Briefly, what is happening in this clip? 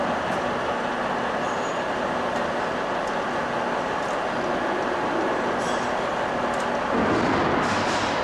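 Warner & Swasey 1A turret lathe running, its spindle drive and gearing making a steady mechanical whir.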